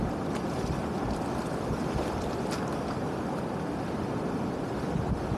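Wind buffeting the microphone with a steady low rumble, over water sloshing as a person wades through shallow muddy water.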